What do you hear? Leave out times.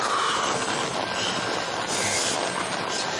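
A ridden horse loping on soft arena sand and snorting.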